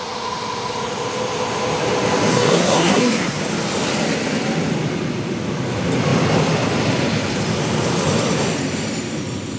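EN57AL electric multiple unit passing along the track. It approaches with a steady tone, grows loudest as the cars go by and fades as it moves away.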